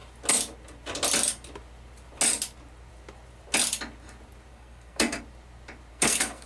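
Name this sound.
ratchet wrench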